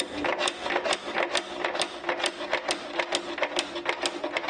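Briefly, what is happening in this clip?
Hand hammer striking locking pliers clamped onto the drive shaft of a Welger SM4 disc mower's cutter bar, driving the shaft out.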